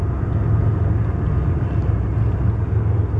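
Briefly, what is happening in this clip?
CSX freight train rolling past, its string of freight cars making a steady low rumble on the rails.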